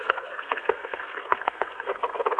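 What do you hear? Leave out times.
Tinny, radio-like sampled recording with no clear words: crackly noise and scattered clicks squeezed into a narrow, telephone-like band. It comes from the found-sound layer of an industrial track.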